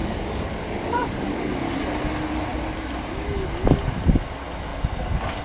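A Southern Class 377 electric multiple unit pulls out of the platform, its running noise easing slightly as it draws away. Two sharp thumps come close together about four seconds in.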